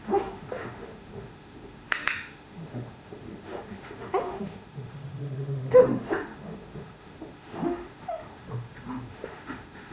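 French bulldog whining and yipping in short calls that glide up and down in pitch, about one a second, the loudest about five and a half seconds in.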